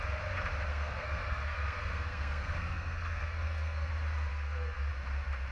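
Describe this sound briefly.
Off-road vehicle driving along a rough, muddy dirt track: a loud, steady low rumble of engine and road noise, heard from on board the vehicle.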